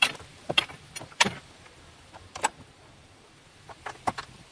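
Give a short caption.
Socket ratchet wrench clicking in short, irregular bursts while hex lag screws with washers are driven through a steel plate, mixed with small metal clinks of the screws and washers being handled.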